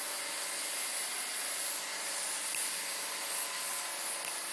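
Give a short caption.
Airbrush spraying white paint: a steady hiss of air and paint that swells and eases in uneven passes as the trigger is worked.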